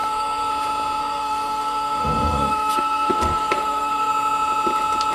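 Steady two-tone electrical whine from the running motor-generator rig, with a few faint clicks as multimeter test probes are handled.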